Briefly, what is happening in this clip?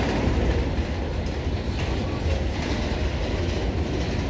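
Empty freight hopper wagons rolling past on the track.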